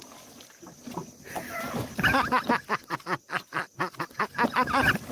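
A person's voice in a quick run of short, pitched pulses, about four a second, starting about one and a half seconds in and stopping just after five seconds.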